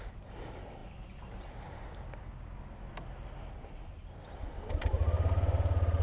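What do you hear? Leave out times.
Yamaha NMAX scooter's single-cylinder engine: a few clicks first.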